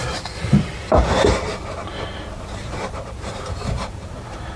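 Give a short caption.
Plywood parts of a homemade benchtop planer knocking and rubbing as they are handled and fitted together by hand.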